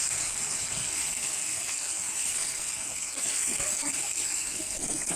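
Chopped onions sizzling in hot mustard oil in a kadai, a steady hiss. Near the end, a few sharp scrapes of the spatula against the pan.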